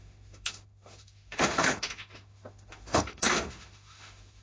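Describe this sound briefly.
Cut wooden crib end panels handled and knocked together.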